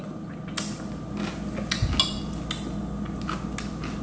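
A spoon clicking and scraping lightly against a blender jar while thick protein ice cream is eaten from it: a handful of short, light clicks over a faint steady hum.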